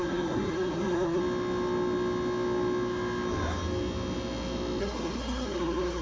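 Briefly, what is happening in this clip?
Hydraulic forging press's power unit running with a steady, many-toned whine while the press punches a hot steel hammer billet.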